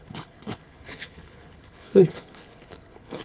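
A sponge scourer scrubs across the wet painted turret of a 1/16 RC tank model in short scratchy strokes, about two or three a second. It is working the water-soaked top coat so that it peels away in hairspray chipping.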